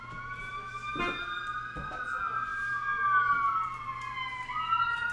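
Emergency vehicle siren wailing, its pitch slowly rising, falling, and beginning to rise again near the end. A couple of soft knocks from cards being handled come about a second and two seconds in.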